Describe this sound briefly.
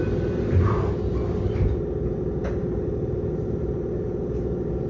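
Keikyu 600 series electric train running at a steady pace, heard from inside the passenger car: a steady hum over the rumble of the wheels on the rails.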